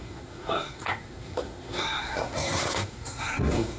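Close-up breathing and handling noises from someone holding the camera: a sharp click about a second in, a breathy rush in the second half, and a low bump near the end.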